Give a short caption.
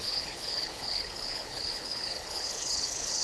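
Night insects chirping.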